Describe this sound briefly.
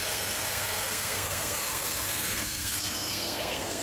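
Carpet extractor's hand tool drawn stroke by stroke across carpeted stairs.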